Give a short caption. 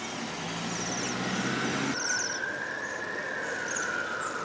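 Emergency-vehicle siren wailing.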